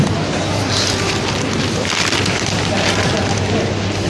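Groceries being handled and bagged at a supermarket checkout: a thud just after the start, then a plastic bag rustling briefly about two seconds in, over a steady store hum and faint background voices.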